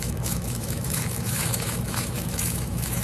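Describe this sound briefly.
Small plastic accessory packet crinkling in irregular crackles as fingers work it open, over a steady low hum.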